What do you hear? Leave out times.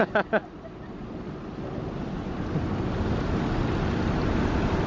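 Waterfall: a steady rush of water spilling down a rock cascade.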